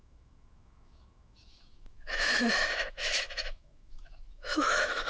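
A woman's breathy sighs: a long sigh about two seconds in, a quick sharp breath in right after it, then another long sigh near the end.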